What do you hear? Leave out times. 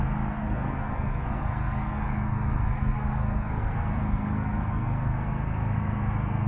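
Car engine running steadily at low speed, a low even hum.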